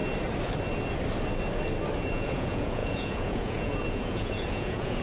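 Railway station concourse ambience: a steady low rumble of trains and the concourse, with indistinct crowd voices blended in and a faint high tone that comes and goes in short dashes.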